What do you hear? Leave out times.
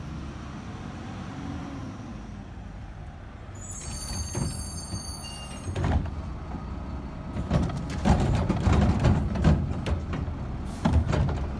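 Mack front-loader garbage truck's diesel engine running.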